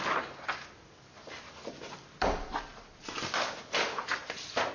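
Sheets of paper and children's artwork rustling and crinkling as they are handled and sorted, in irregular bursts, with one sharp tap about two and a half seconds in.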